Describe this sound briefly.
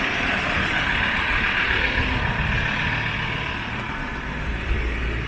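Street traffic: a road vehicle passing.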